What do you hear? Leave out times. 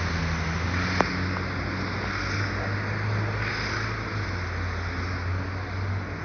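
Street traffic noise with a low engine drone, as a 2009 NABI 40-LFW hybrid transit bus approaches and pulls in close.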